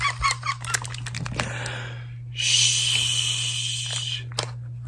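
Clinks and rustling of a hand rummaging in a glass candy jar, then a person going "shhh" for about two seconds.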